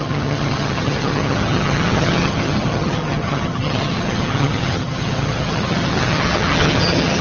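Steady rushing street noise with a low hum underneath and wind on the microphone, slowly growing louder.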